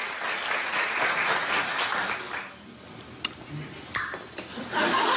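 Television studio audience applauding and cheering, dying away after about two and a half seconds. A couple of sharp clicks follow in the lull, then the crowd noise picks up again near the end.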